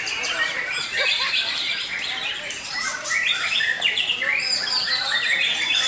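Several white-rumped shamas singing at once, fast varied phrases overlapping one another, with one long high whistle held from about five seconds in.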